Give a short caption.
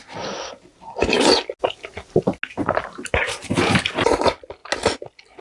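Close-miked eating sounds of chewy jjolmyeon noodles with soft tofu in spicy broth.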